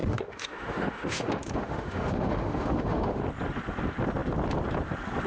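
Green Frog Tape masking tape being pulled off the roll and pressed down along a boat's roof edge: irregular short ripping and rubbing sounds over a steady rush of noise.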